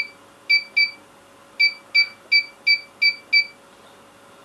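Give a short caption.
LTLCDGSM alarm control panel's keypad beeping as a phone number is keyed in, one short high beep per key press. About a dozen beeps come in an uneven typing rhythm.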